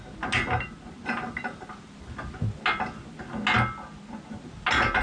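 Steel mounting plate clinking and scraping against the caravan's metal chassis as it is shifted to line up the bolt holes: a handful of short metallic clanks, with the loudest cluster near the end.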